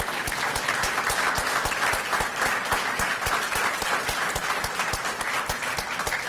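Audience applause: dense, steady clapping with sharp claps close by at about three to four a second, dying away at the very end.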